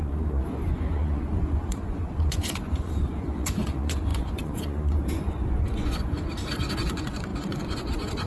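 A cat clawing and batting at a leaf held out to it: light scratching and rustling with scattered sharp clicks, over a steady low rumble.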